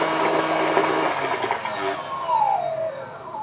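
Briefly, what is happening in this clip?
Small electric motor spinning a three-blade model-boat propeller under water, with a steady whine.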